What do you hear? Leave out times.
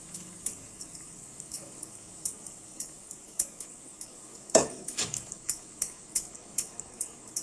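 Spatula scraping and tapping against a pan and steel plate as thick halwa is pushed out and spread: a run of light, irregular clicks and ticks.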